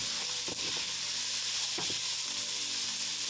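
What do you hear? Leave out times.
Onion, garlic and spices sizzling in oil and meat gravy in a pan while being stirred, with the utensil knocking and scraping against the pan at irregular moments.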